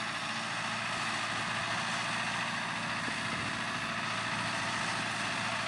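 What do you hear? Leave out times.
Massey Ferguson 6715S tractor's diesel engine running steadily under load as it pulls a four-furrow plough through the soil.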